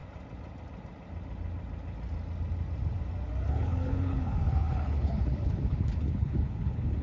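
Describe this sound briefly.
Caterpillar TC60SA propane forklift's engine idling and being revved up several times as the forklift is worked, with a whine that rises and falls in pitch along with the revs.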